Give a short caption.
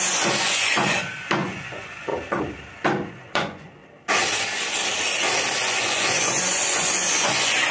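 Handheld angle grinder cutting into the wooden window-frame timber in three long runs that start and stop abruptly.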